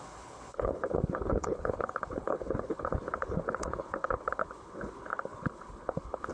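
Handling noise from a chest-mounted phone as the wearer clambers on a metal railing and stone steps: a dense run of irregular scuffs and knocks from his body, clothing and hands, starting abruptly about half a second in.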